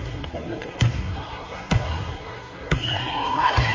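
A basketball dribbled on a hardwood gym floor: four sharp bounces, about one a second. Voices call out across the gym near the end.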